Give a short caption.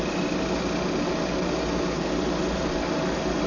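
Steady hiss and low electrical hum of room background noise, unchanging throughout.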